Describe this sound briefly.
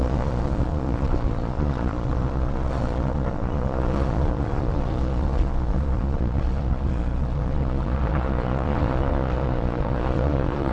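Wind buffeting the microphone of a camera on a moving bicycle, over the steady rumble of tyres rolling on a gravel road.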